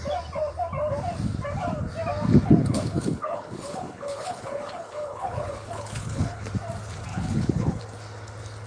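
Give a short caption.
A pack of beagles baying on a rabbit's track at a distance: a steady run of short yelping calls, running the line. Dry brush crackles close by.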